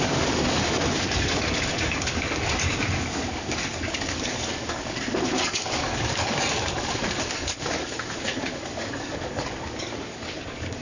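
A flock of hungry racing pigeons crowding onto a seed tray to feed: a busy clatter of flapping wings and pecking at grain.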